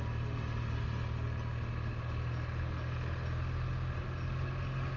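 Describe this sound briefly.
Motorcycle engine running steadily at cruising speed.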